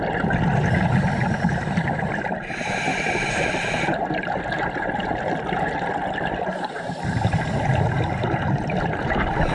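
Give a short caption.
Scuba diver breathing through a regulator underwater: a short hiss on each inhale.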